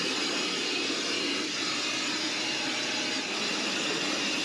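Cordless handheld blower running steadily, a continuous rush of air blowing dust and debris out of a refrigeration condensing unit's electrical control panel.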